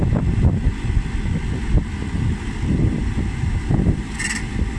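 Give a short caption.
Backhoe loader's diesel engine running with a low, uneven rumble while the hydraulics move the telescoping stick.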